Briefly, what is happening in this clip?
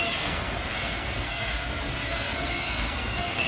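Double-stack intermodal container well cars rolling past at speed: a loud, steady rumble of wheels on rail, with a regular clicking of wheels over rail joints and thin, high-pitched wheel squeals coming and going.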